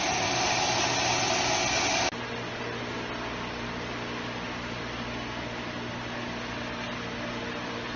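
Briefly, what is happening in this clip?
Steady machinery hum of an industrial microwave grease reactor running.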